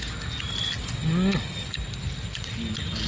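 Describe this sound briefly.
A person eating grilled lobster: sharp clicks and smacks of biting and chewing.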